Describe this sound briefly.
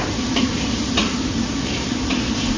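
Stir-frying in a wok.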